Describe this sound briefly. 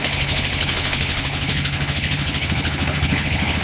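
Large vertical band sawmill running steadily as its blade rips a big log lengthwise into a long slab: a continuous engine-like drone under a sawing hiss.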